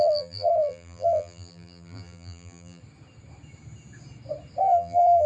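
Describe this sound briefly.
Spotted dove (terkukur) cooing.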